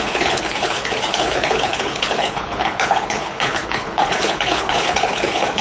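Wire whisk beating a wet, runny cake mixture in a plastic bowl: quick, irregular clicking and tapping of the wires against the bowl, with the soft slosh of the liquid.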